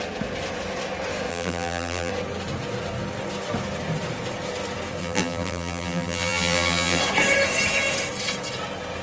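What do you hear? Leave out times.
Electric meat-and-bone bandsaw running with a steady motor hum, its blade rasping as it cuts through beef and bone.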